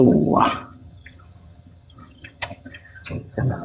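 Insects chirring steadily in a high-pitched band, with a light click about two and a half seconds in.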